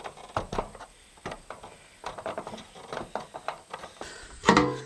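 Irregular knocks and clunks of a person climbing a ladder laid on a metal roof, about two or three a second as feet and hands shift on the rungs. A short, loud, low-pitched sound near the end is the loudest thing heard.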